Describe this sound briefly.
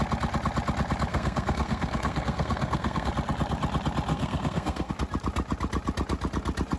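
Single-cylinder Petter-type diesel stationary engine catching after hand-cranking and running with a fast, even thudding beat as it drives a belt-driven sugarcane crusher.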